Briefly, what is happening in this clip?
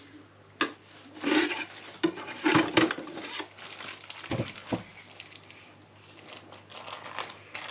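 Plastic crinkling and rustling in irregular bursts, with a few sharp clicks, as a cooked homemade luncheon-meat log is handled and unwrapped from its plastic cooking bag.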